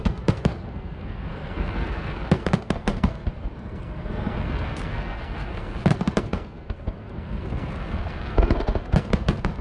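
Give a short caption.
Fireworks display.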